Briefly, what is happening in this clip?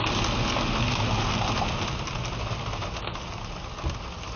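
Car road noise heard from inside the cabin: tyres hissing on a wet road with rain, fading steadily as the car slows almost to a stop.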